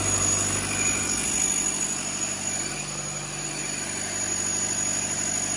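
Rebuilt Hino J05E four-cylinder common-rail diesel engine running steadily on its test run, its low hum easing a little about one and a half seconds in.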